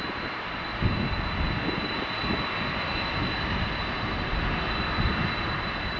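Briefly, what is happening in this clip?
Boeing 747 jet engines running: a broad roar with a steady high whine on top.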